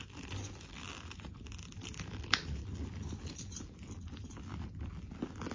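Black leather handbag being handled while its side closures are fastened: rustling and scraping of leather and its contents, with light clicks of metal hardware and one sharp click about two and a half seconds in.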